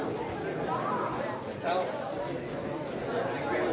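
Chatter of a roomful of people talking at once, many overlapping voices with no one speaker standing out.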